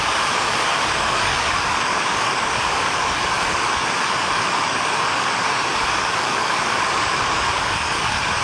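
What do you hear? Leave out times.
Steady, loud rush of falling water.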